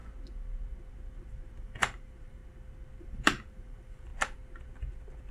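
Computer keyboard keystrokes: a few sharp, isolated key clicks, the three clearest coming about a second apart past the middle, over a faint steady hum.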